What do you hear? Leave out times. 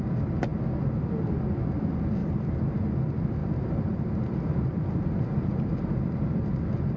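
Steady cabin noise of a Boeing 777-200 on approach for landing with its flaps extended: a loud, even rush of engine and airflow noise with faint steady hums.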